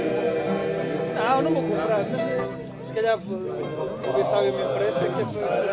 jantar em Trás-os-Montes